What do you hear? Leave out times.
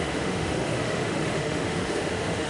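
Steady rushing airflow and engine drone of an aircraft in flight, heard from aboard, with a faint steady whine above it.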